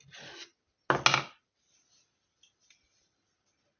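Small metal trowel scraping and stirring in a plastic bucket of thin cement slurry mixed without sand, with one louder scrape about a second in. Faint small clicks and rustles follow.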